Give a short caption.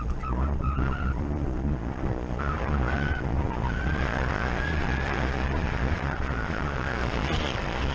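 Wind rushing over the microphone of a camera on a moving bike, mixed with road and tyre noise.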